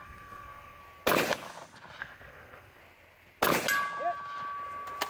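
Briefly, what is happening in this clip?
Shotgun shots, about ten in all.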